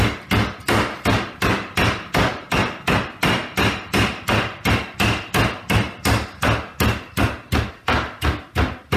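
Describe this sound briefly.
Wooden rolling pin beating a chicken breast flat between sheets of plastic wrap on a wooden cutting board.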